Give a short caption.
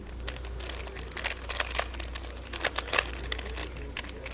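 Rubik's Cube layers being turned quickly by hand: a run of irregular plastic clicks and clacks, a few sharper than the rest, over a steady low hum.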